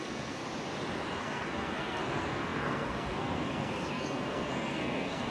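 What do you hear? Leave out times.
Boeing 747-8 freighter on final approach.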